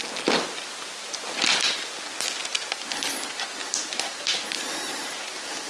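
Small kitchen knife cutting the butcher's twine tied around a roast pork belly, about half a dozen faint, sharp snicks and taps as the strings part and the blade touches the cutting board.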